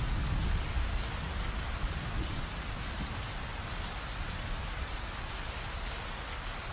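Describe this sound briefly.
Steady heavy rain falling, with thunder rumbling low underneath several times.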